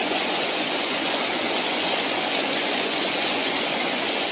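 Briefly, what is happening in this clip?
Fast mountain stream rushing over rocks, a steady, unbroken wash of water noise.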